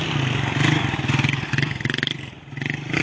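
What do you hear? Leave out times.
Small street motorcycle engines revving up and easing off as bikes pass one after another, one rider revving to lift the front wheel in a wheelie.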